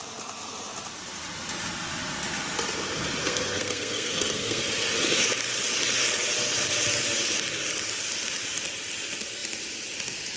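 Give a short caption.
N-gauge model of a Kintetsu 12410-series electric train running on superelevated plastic-bed track: a steady whirring, hissing rattle of the motor and wheels on the rails that eases off and swells again as the train comes round the curve.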